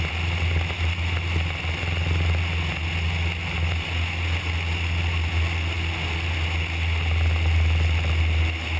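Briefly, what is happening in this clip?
Van's RV-4 light aircraft's piston engine and propeller droning steadily in flight, with wind rushing over the belly-mounted microphone.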